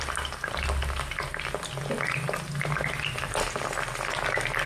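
Chicken feet sizzling in hot mustard oil in a kadhai, with irregular crackles and pops as tomato pieces are dropped into the pan.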